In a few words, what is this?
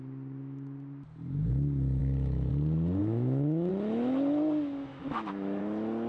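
car exhaust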